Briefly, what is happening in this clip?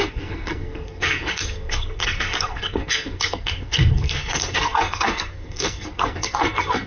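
Close-up wet chewing and lip-smacking of soft, fatty lamb tail, a steady run of irregular short smacks and squelches.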